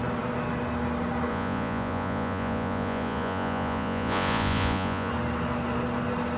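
Colchester 15-inch lathe running steadily with a constant hum while a parting tool cuts the spinning work under a flow of cutting oil. About four seconds in, a short, loud burst of noise that dies away within half a second.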